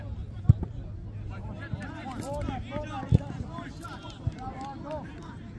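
Players' voices calling out across a soccer field, with sharp thumps of a soccer ball being kicked, about half a second in and again in the middle, the second the loudest.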